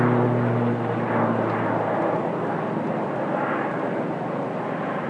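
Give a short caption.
Twin-engine firefighting air tanker flying low overhead.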